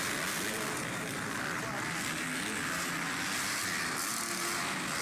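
Several motocross dirt bikes racing around the track, their engines revving and running together in a continuous overlapping drone.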